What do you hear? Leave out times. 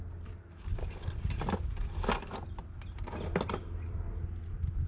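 Hand tools and metal parts clinking and knocking in a scattered series of sharp clacks.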